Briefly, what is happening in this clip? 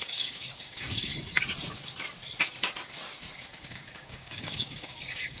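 Irregular rustling and crackling of leaves and branches, with many small snaps and clicks.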